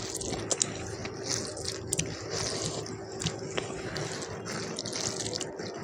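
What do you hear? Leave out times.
Close-miked eating by hand: rice being squeezed and mixed into thin mutton curry with wet squelches, along with chewing and lip smacks.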